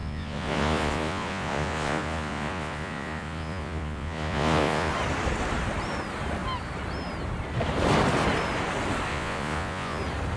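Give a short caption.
A flock of birds calling.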